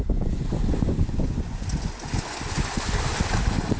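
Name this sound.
wind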